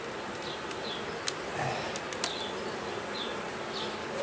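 Honeybees buzzing over an open hive, with a few light metallic clicks as the wire queen excluder is lifted off the frames.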